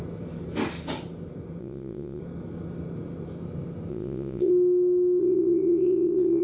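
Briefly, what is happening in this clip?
Tram standing at a stop with a steady low hum from its equipment and a couple of sharp clicks.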